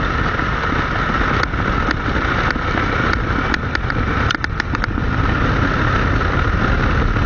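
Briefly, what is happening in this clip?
Motorcycle riding at speed: steady wind rush on the microphone over the engine's drone.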